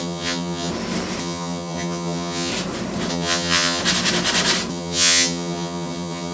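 Folded paper tissue rubbing and dabbing on watercolour paper, lifting out a painted tree branch: soft scrubbing strokes, a quick run of them in the middle, and a louder rustle about five seconds in.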